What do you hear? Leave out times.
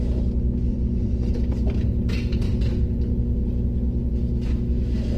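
Grizzly G0602 metal lathe turning steel.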